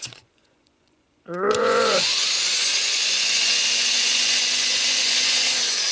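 Power drill with a small bit boring into a statue's base. It stops just under half a second in, and after about a second's pause spins up again with a rising whine and drills on steadily.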